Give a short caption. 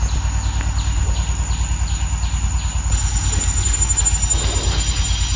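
Forest insects chirping in a steady rhythm.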